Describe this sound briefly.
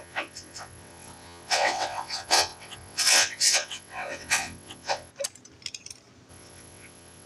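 Small screwdriver clicking and scraping against a plastic toy train truck as it is unscrewed and taken apart, with light taps and clatters of small plastic and metal parts being handled and set down on a table.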